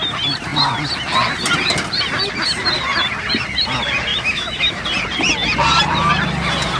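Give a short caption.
Many caged poultry calling over each other: a dense, continuous chorus of short high chirps and peeps.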